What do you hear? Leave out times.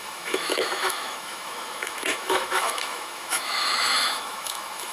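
Black Barracuda tactical knife whittling a wooden stick.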